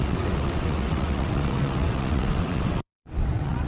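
Steady background noise of a busy outdoor city area at night, with faint distant voices. The sound cuts out for a moment about three seconds in.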